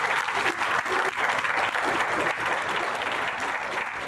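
Audience applauding: dense, steady clapping from a large crowd, beginning to taper off near the end.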